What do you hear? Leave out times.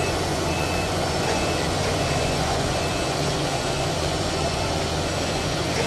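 A heavy construction machine's diesel engine running, with a backup alarm beeping at an even pace.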